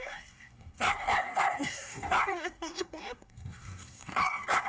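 Sharp dog barks in short groups: three in quick succession about a second in, a single one a little later, and three more near the end.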